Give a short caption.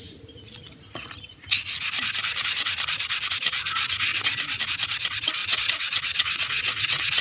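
P150 wet/dry sandpaper rubbed by hand along a wet metal car-jack arm.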